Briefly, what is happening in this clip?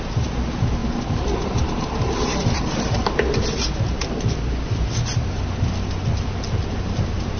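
Small pointed craft scissors making faint, irregular snips through paper while cutting around a stamped, coloured image, with light paper rustle.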